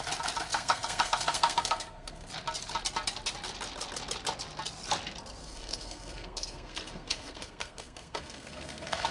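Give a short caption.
Wire whisk beating rapidly against a stainless steel mixing bowl, a fast even clatter of metal strokes with a ringing note.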